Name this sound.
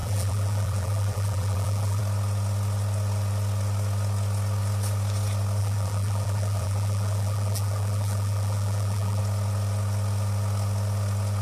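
electric motor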